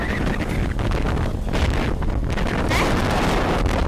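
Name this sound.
wind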